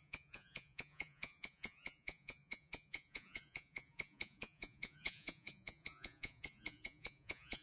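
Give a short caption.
Fischer's lovebird singing its long 'ngekek' chatter: a fast, unbroken string of sharp, shrill chirps.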